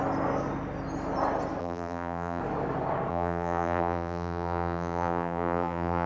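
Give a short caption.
Helicopter flying over, a steady low drone from its engine and rotors that is a bit noisy.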